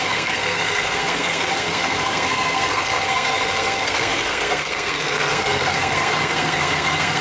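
Electric motor and spinning roughening cutter of a DC-30 desktop hot-glue perfect binder running steadily, a whine with several level tones, as the cutter carriage is pushed along the book spine to rough it up before gluing.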